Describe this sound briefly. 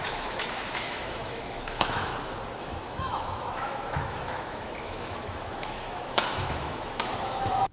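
Badminton match sound in an indoor arena.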